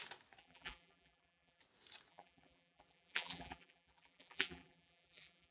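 Clear plastic sleeve pages of a trading-card binder rustling and crinkling as they are handled and turned, in several short bursts, the two loudest about three and four seconds in.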